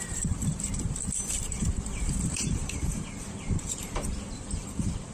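Small metal clicks, ticks and scrapes as a pointed metal tool pries at the wire leads and electrode plates of a CRT electron gun. There is one sharp click about two and a half seconds in.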